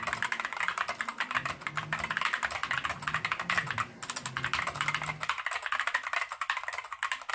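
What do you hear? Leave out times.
Typing on an Epomaker Skyloong SK61 60% mechanical keyboard: a few separate key clicks.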